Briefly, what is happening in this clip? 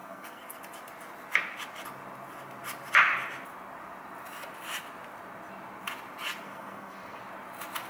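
Kitchen knife slicing through raw potato and knocking on a wooden cutting board as the potato is cut into thick fry strips. A handful of separate knocks at irregular intervals.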